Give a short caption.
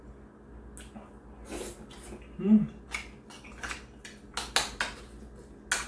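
Metal spoon clinking and scraping against a ceramic bowl as someone eats from it.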